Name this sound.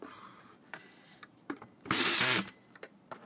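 cordless drill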